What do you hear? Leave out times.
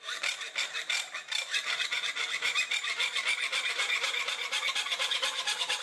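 Hacksaw cutting a thin piece of aluminum road-sign sheet clamped in a bench vise. A few faint scrapes come first.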